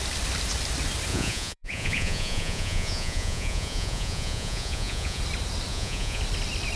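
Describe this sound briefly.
Trail-camera woodland ambience: scattered short bird chirps and calls over a steady hiss and low rumble, with a faint steady high tone.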